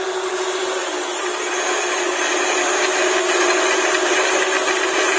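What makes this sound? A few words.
electric drill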